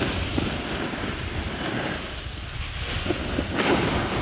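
Wind buffeting the microphone, a steady low rumble, with a few brief knocks or clatters near the start and again near the end.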